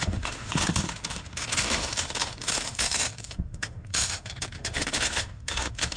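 Small metal kitchenware and cutlery clinking and rattling as a hand rummages through them in a cardboard box, with irregular knocks and rustling throughout.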